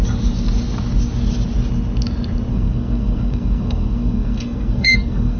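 Multimeter continuity beeper sounding, a short beep and then a longer steady high beep near the end: the probes showing the wire now connects to its pad. A steady low hum runs underneath.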